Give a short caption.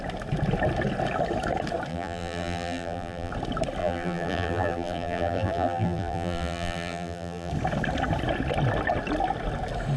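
Scuba diver's regulator breathing heard underwater.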